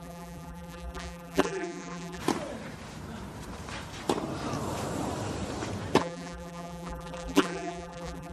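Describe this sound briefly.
Tennis rally on a clay court.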